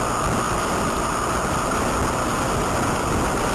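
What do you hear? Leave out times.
Motorcycle riding at road speed, heard from on board: steady loud wind rush over the microphone, with the engine running underneath at an even pace.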